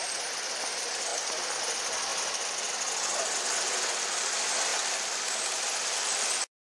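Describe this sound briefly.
Large-scale live-steam model freight train rolling past close by: a steady clatter of many small wheels on the garden-railway track.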